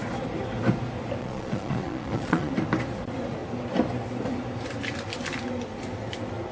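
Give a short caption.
Scattered light clicks and taps of small metal driveshaft CV-joint parts being handled on a workbench, a few at a time, over a steady background hum.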